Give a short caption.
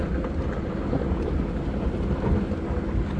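Jeep Wrangler JK crawling down a rocky dirt trail: a steady low engine and drivetrain rumble with wind on the microphone.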